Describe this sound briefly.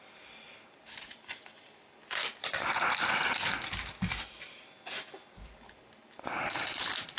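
Cardboard sleeve packaging of a Pokémon card booster pack being torn open by hand.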